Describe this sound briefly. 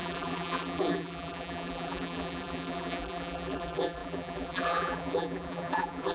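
A utensil scraping and tapping against a nonstick frying pan as browned chicken pieces are pushed out into a stainless steel pot.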